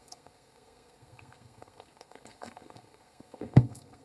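A person drinking beer from an opened aluminium can: faint quiet mouth and swallowing sounds with a few small clicks, then a short, much louder low sound about three and a half seconds in.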